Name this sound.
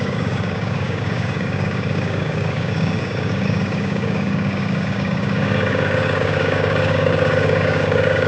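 leaking water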